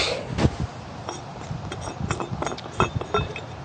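Light metallic clinks and knocks as a CHA Porta Mast is worked down into its ground mount, a run of small ringing ticks ending in one sharp ringing clink near the end.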